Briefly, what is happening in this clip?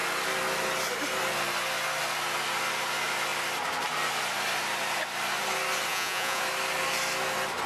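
Pressure washer running, its motor humming under the hiss of the water jet as it sprays the engine bay and thermostat housing clean.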